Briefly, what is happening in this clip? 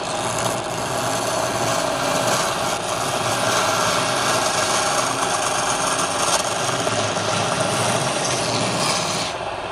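Wood lathe running while a turning tool cuts a spinning wooden cylinder: a steady scraping, rasping hiss of wood being shaved over the hum of the lathe.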